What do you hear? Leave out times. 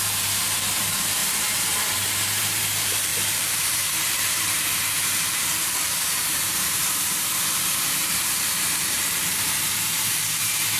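CNC plasma cutter's torch arc cutting through steel sheet: a loud, steady hiss, with a low hum that drops out and comes back several times.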